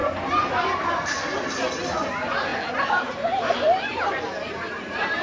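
Young children's voices chattering and calling out at once, high-pitched and overlapping.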